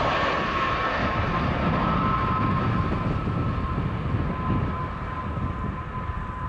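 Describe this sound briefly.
Panavia Tornado's twin RB199 turbofans on final approach.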